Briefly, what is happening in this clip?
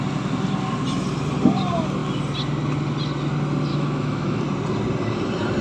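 Diesel engine of a Shantui ME210 excavator running steadily under load while it digs wet mud.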